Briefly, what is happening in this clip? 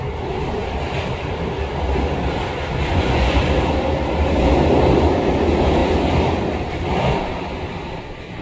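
Toei Shinjuku line subway train running along an underground station platform.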